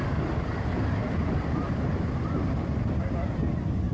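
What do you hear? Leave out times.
Diesel engines of a float lorry and a fire engine running as they pass slowly close by, a steady low rumble, with spectators chatting.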